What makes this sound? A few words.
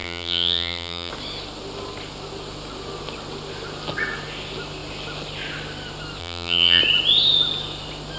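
animal calls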